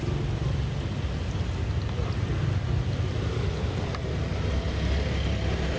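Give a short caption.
Hot oil sizzling and crackling steadily in a pan as an egg-filled martabak wrapped in spring-roll skin fries, over a steady low rumble.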